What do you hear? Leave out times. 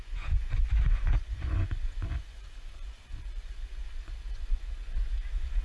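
Shallow river water sloshing and flowing around an action camera held low at the water, with wind rumble, handling knocks and a few faint voices.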